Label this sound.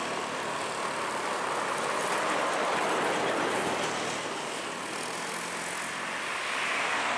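truck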